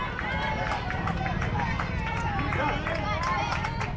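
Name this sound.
crowd cheering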